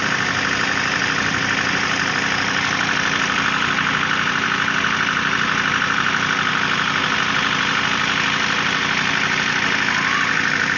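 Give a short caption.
Mahindra 475 DI tractor's four-cylinder diesel engine running steadily, driving a water pump, with a steady high whine over the engine's fast, even beat.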